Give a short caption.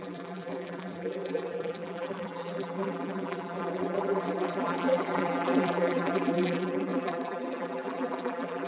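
Road traffic: motor vehicles passing close by with engines running.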